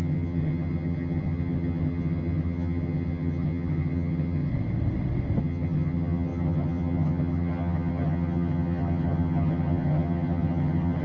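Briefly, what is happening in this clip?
Steady cabin noise inside a Boeing 737-900ER: the rush of air and the drone of its CFM56-7B engines, with a few steady whining tones over a low rumble.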